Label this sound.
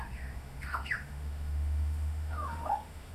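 magpie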